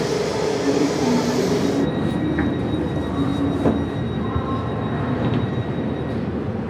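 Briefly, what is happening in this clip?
An SBB double-deck S-Bahn train pulls into an underground station. There is a steady rumble with a high, steady wheel squeal, and a whine that falls in pitch as the train slows to a stop.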